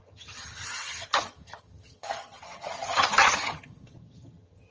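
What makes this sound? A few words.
spatula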